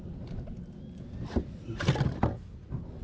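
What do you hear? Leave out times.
Rustling and a few dull knocks from a pompano being lifted out of a mesh landing net and handled on a plastic kayak, over a steady low rumble.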